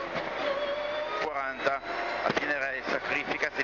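Mitsubishi Lancer N4 rally car's turbocharged four-cylinder engine heard from inside the cabin, pulling hard under acceleration with its pitch rising.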